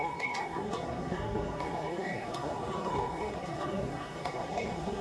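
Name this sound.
wind chime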